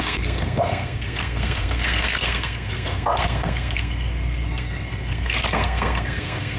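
Scattered light clicks and scrapes of a cooking utensil against a pan, over a faint steady hiss.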